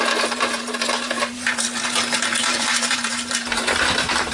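Light, irregular clicks and rattles of metal bolts and a screwdriver as a mounting bracket is screwed onto the back of a flat-screen TV, over a faint steady hum.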